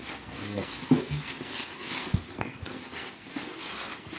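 Plastic wrap crinkling and polystyrene packing rubbing against the cardboard box as hands handle the packed item, with one dull knock about halfway through.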